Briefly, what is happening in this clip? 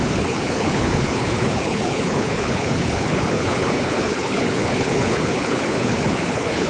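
A waterfall in flash flood: muddy storm runoff pouring over a cliff and rushing down a rocky canyon channel in a steady, unbroken rush of water.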